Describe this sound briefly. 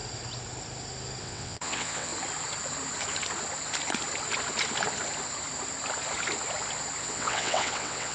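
Water splashing and swishing as a person wades through a shallow stream, over a steady high-pitched insect drone.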